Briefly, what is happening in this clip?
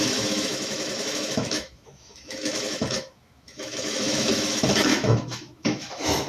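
Industrial single-needle lockstitch sewing machine stitching through layered fabric in spurts.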